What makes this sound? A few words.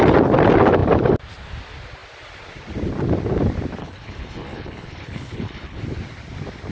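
wind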